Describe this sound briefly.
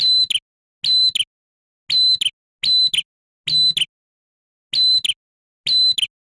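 Male ashy tailorbird calling.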